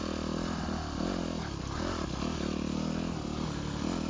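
Yamaha YZ250F's four-stroke single-cylinder engine pulling the dirt bike along a trail, the revs dipping and rising again several times as the throttle is worked.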